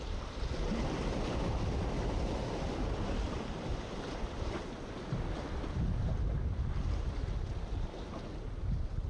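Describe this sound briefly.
Sea waves washing against the rocks and concrete tetrapods of a breakwater.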